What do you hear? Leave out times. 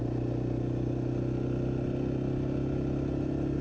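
Off-road vehicle engine running steadily at cruising speed, its pitch held nearly even.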